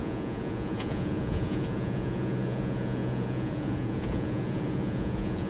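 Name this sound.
motorhome engine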